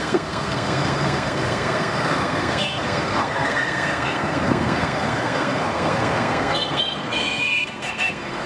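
Busy street traffic of cars and motorbikes at an intersection, with engines and tyres making a steady noise. A short horn toot comes about three seconds in, and several horns honk together near the end.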